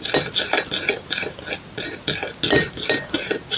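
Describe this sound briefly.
A metal spoon stirs thick white glue with food colouring in a cut-glass bowl. The spoon clinks and taps irregularly against the glass, with several louder knocks, over the soft scraping of the stirring.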